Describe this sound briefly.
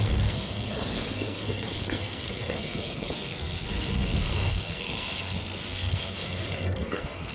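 BMX tyres rolling over smooth concrete: a steady hiss with a low rumble underneath.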